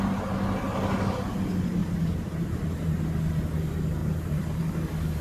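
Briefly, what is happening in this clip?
Heavy earthmoving machine's diesel engine running steadily at a low pitch.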